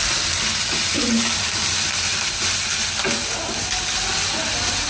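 Chopped spices (lemongrass, ginger, turmeric, galangal, garlic and dried chillies) sizzling in hot oil in a pan while being stirred, with a utensil knocking against the pan about a second in and again about three seconds in.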